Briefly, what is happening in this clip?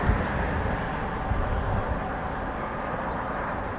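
Four coupled Class 68 diesel-electric locomotives running light in the distance: a steady engine drone and rail rumble that fades gradually as they move away.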